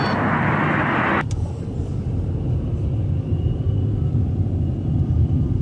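A steady rushing noise that cuts off suddenly about one and a half seconds in, giving way to the low, steady rumble of a car driving slowly, heard from inside the cabin.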